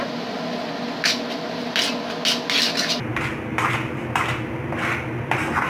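Metal spoon scraping and knocking against an aluminium pan while stirring a thick potato mash, with short strokes about two a second. A steady low hum runs underneath.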